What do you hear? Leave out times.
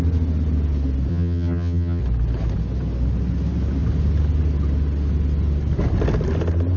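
Mazda Roadster's four-cylinder engine running under way, heard from inside the open-top cabin as a steady drone.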